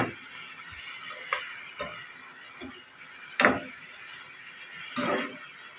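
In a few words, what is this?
stir-frying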